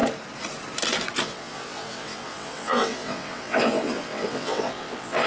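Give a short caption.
Metal clinks and knocks of a socket on an extension bar being handled and fitted to a David Brown 996 tractor's hydraulic valve chest, coming in several short clusters with quiet gaps between.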